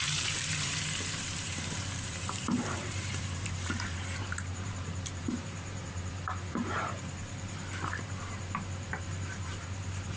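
A spoon stirring thick kadhi in a pot, with scattered short knocks and scrapes against the pot. A sizzling hiss from the freshly added cumin tempering fades away over the first couple of seconds.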